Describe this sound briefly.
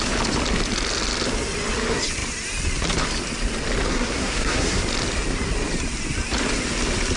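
Wind buffeting the camera microphone of a rider on a mountain bike as a heavy low rumble, mixed with the bike's tyres rolling over a dirt trail. Frequent short knocks and rattles come as the bike goes over bumps.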